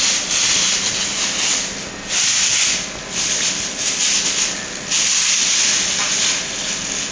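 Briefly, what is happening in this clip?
Thin plastic bag crinkling and rustling in irregular bursts as a kitten pounces on it and rolls in it.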